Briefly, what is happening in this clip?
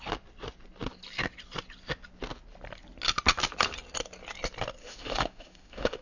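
Clear ice cubes being bitten and chewed close to a clip-on microphone: a steady run of sharp crunches and cracks, with a few louder bursts of crunching.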